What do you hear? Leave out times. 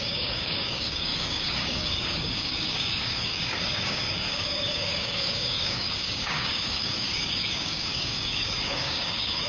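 Steady chirring of insects over forest ambience, with a few sharp clicks.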